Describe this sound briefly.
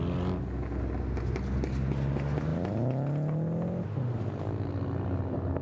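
Sports car engines revving hard, the pitch climbing and dropping again and again.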